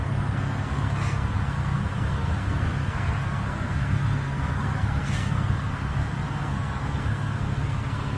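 Steady low rumble of background vehicle noise, with two faint clicks, one about a second in and one past the middle.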